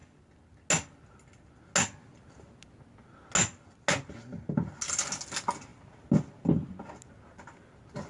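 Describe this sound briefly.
Hatchet splitting kindling.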